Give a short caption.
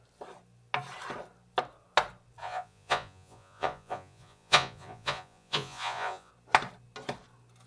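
A wooden spoon stirring and scraping ground beef and rice in a nonstick skillet: irregular scrapes and soft knocks, with a few sharp taps against the pan.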